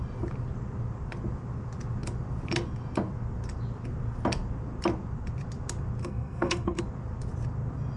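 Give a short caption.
Small ratchet with a quarter-inch 12-point socket tightening the pad pin of a Harley Softail rear brake caliper: scattered, irregular metallic clicks and ticks, a few of them louder, over a steady low hum.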